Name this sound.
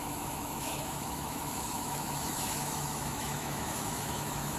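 dump truck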